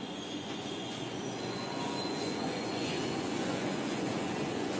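Kolkata Metro train running, heard from inside the car: a steady rumble with a thin, faint high whine above it.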